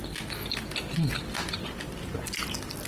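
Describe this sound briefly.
Biting into a tanghulu mandarin orange.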